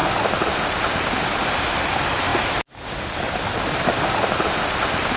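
A steady rain-like hiss that cuts out for an instant about two and a half seconds in, then carries on.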